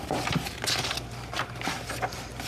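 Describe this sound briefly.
Pages of a picture book being turned and pressed flat by hand.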